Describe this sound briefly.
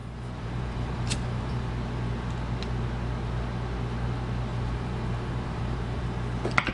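Steady low hum with hiss in the background.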